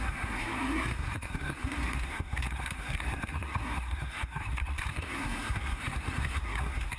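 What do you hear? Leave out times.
ATV engine running under load on a dirt trail, its pitch rising and falling again and again as the rider works the throttle, over a heavy low rumble with jolts from the rough ground.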